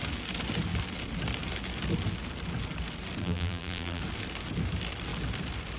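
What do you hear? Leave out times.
Rain pattering steadily on a car's roof and windscreen, heard from inside the cabin, with a low rumble underneath.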